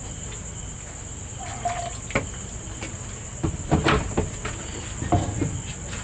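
Crickets chirping in a steady high drone, with a few sharp clicks of a metal spoon against a plate; the loudest click comes about four seconds in.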